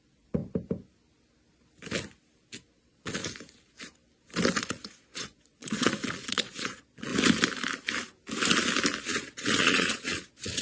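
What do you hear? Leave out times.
Slime being squeezed, stretched and pressed by hand, giving dense, irregular crackles, pops and tearing sounds.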